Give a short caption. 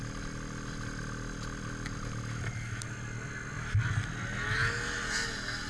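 Ski-Doo Summit two-stroke snowmobile engine idling steadily.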